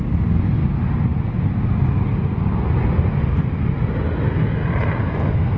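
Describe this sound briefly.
Panavia Tornado jets' twin RB199 afterburning turbofans: one jet on its afterburner take-off roll, pulling away down the runway.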